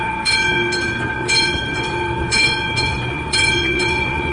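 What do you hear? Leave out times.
A classic level-crossing warning bell ringing in a steady rhythm of repeated strokes.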